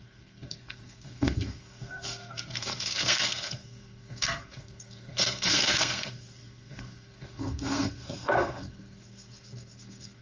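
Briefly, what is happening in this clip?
Intermittent rustling and crinkling of paper and packaging as raw pork steaks are seasoned and handled in a pan, with a few sharp knocks.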